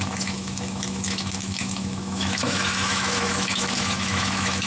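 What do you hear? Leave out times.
Patties of chicken kuku mixture (shredded chicken, grated potato and egg) frying in hot oil in a nonstick pan.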